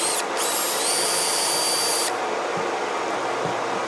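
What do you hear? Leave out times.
Cordless drill with a bit, run in five short bursts to drill a broken plastic piece out of a windshield washer nozzle. Each burst spins up into a high whine.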